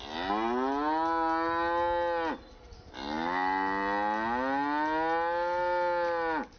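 A cow mooing twice in long calls, the second longer than the first; each rises in pitch at the start and drops off at the end.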